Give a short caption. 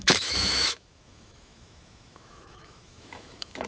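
Ridgid cordless drill driving out the chainsaw cover screws.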